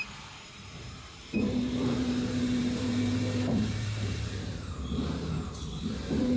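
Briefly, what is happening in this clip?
Laser cutter's gantry stepper motors whining as the head traces a cut in MDF: pitched tones that switch on and off abruptly and change pitch as the head changes speed and direction, with curving high glides as it follows curves, over a steady hiss.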